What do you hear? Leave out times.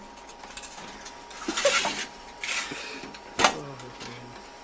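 Metal retaining clips being pried off a plastic car headlight housing with a screwdriver: a few sharp clicks as clips snap free.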